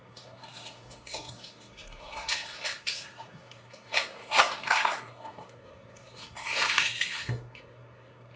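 Foil wrappers of sealed Panini Prizm trading-card packs crinkling as they are handled and moved, in several bursts of crackly rustling, with a soft thud near the end.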